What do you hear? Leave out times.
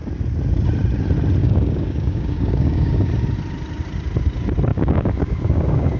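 Wind buffeting the microphone: a loud, gusting low rumble that swells and drops.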